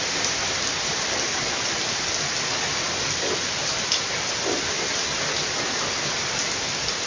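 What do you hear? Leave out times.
Steady rain falling on trees and leaves, with a few sharper drop hits scattered through it, brought by an approaching tropical cyclone.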